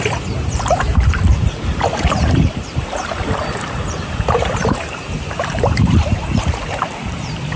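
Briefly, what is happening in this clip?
Shallow seawater lapping and trickling over a sandy bottom, with small splashes.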